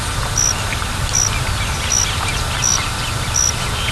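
Summer marsh ambience: a short, high-pitched call repeats evenly about every three-quarters of a second over a steady low rumble.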